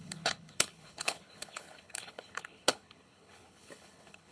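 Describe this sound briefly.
Scissors snipping through rubber bands on plastic fish-transport bags, with the plastic bags crinkling. Sharp, irregular clicks and snaps throughout.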